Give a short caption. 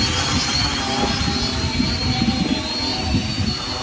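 Quadcopter drone's propellers whirring steadily as it descends and hovers low over the grass to land.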